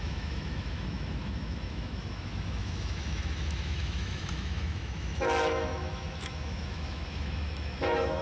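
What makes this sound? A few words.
train horn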